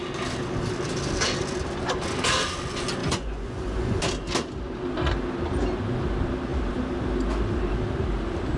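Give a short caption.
Wind rumbling on an action camera's microphone over a steady mechanical hum.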